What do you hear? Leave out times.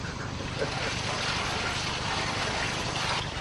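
Homemade motor-driven kinetic sculpture of a cyclist on a bicycle running: a steady whir and rush from its motor and turning wheels over a low rumble, even in level throughout.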